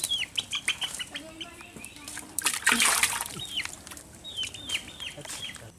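Live fish flapping and slapping against the cast net and the ground as they are picked out of the mesh, with a louder rustle of net about two and a half seconds in. Chickens cluck and peep in short falling chirps through it.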